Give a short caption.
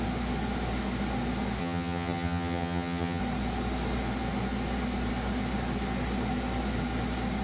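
Belt grinder running steadily.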